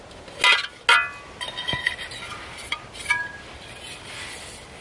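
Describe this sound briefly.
Irregular clinks and knocks of hard objects, some leaving a short ringing note, in scattered bursts with quiet gaps between.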